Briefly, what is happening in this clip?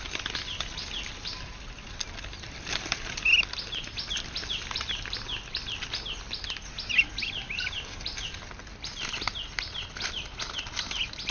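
Ducks pecking and tearing at leaves: frequent short clicks of bills snapping and leaves rustling, with short high bird chirps throughout.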